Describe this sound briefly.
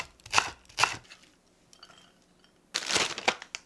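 Kitchen knife slicing green onion on a wooden cutting board.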